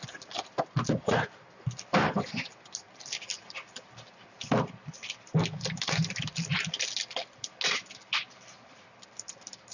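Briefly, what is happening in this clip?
Black plastic card wrapper crinkling and crackling as it is handled and pulled open, in short irregular bursts, with scattered clicks and taps from a hard clear plastic card case.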